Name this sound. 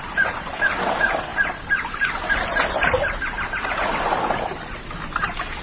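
bird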